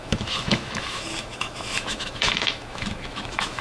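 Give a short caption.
Gloved hands handling a tape-recorder circuit board and lifting off its plastic switch block: scattered clicks, taps and scrapes of plastic and metal parts. Several louder knocks stand out.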